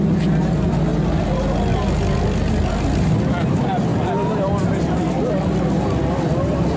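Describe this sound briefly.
Engine of a Lamborghini Countach-style supercar running steadily at low revs, heard close up, with a few sharp cracks over the engine note.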